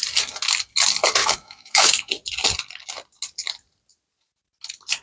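Foil trading-card booster pack wrapper crinkling and tearing as it is ripped open by hand, a run of rustling crackles for about four seconds, then a couple of faint ticks near the end.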